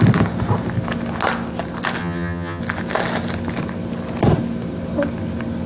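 Clear plastic shrink wrap crinkling and tearing in the hands as it is pulled off a small plastic toy basket, in irregular crackles, with one sharp click a little before the end.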